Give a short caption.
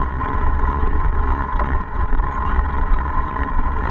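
Steady riding noise of a Mongoose Argus fat bike rolling along a gravel road: a continuous low rumble of tyres and wind.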